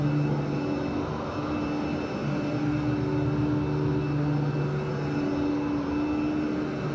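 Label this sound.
vacuum cleaner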